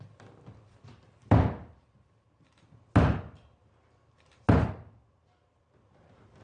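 Three loud knocks, evenly spaced about a second and a half apart, each with a short echoing tail.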